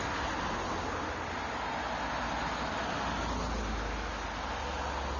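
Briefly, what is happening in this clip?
A line of cycling-race team cars passing one after another, each engine and its tyre noise swelling as it comes by and fading as it goes, several times.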